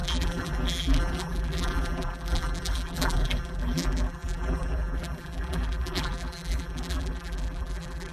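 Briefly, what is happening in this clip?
Freight train of open-top coal cars rolling past on steel rails.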